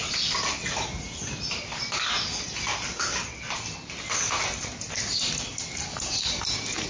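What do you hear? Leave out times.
A dog moving about on a tiled floor: a busy run of quick clicks and scuffles.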